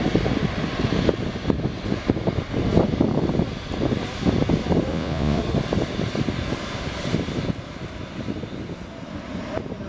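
The two General Electric GE90-115B turbofans of a Boeing 777-300ER running at taxi power as the jet rolls slowly past. It is a steady jet noise with an uneven, rumbling low end.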